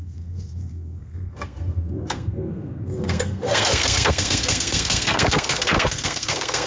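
Single-cylinder Tecumseh flathead engine idling low, then opened up about three and a half seconds in, firing in a loud, rapid, choppy staccato.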